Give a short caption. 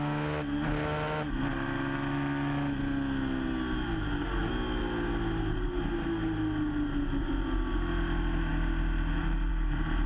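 Sport motorcycle engine heard onboard at speed on a race track.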